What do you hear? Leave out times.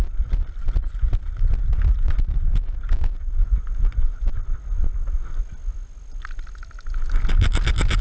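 Muffled rumbling, thumping and rubbing of a GoPro camera strapped to a running Bernese mountain dog's back, jolted by her footfalls in a quick uneven rhythm.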